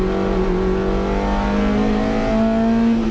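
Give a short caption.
Opel Corsa's C20XE 2.0-litre 16-valve four-cylinder engine at high revs, heard from inside the cabin. It pulls hard up through the gears.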